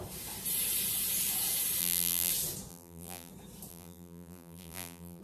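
Kitchen faucet running in a steady stream for about two seconds, then shut off, as seasoning is rinsed off hands.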